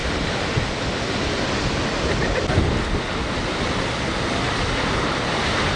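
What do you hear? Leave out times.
Steady rush of a large waterfall, the Lower Düden Falls pouring some 40 metres off the cliffs into the sea, with wind buffeting the microphone in a few small gusts.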